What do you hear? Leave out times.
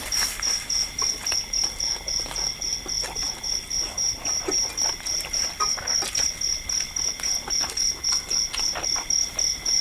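Night insects trilling without a break: a fast, evenly pulsing high chirr, with two fainter steady tones beneath it. Scattered soft clicks and mouth sounds come from people eating with their hands.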